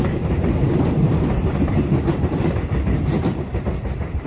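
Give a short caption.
Korail electric commuter train passing close by, with a rumbling run and wheels clacking over rail joints.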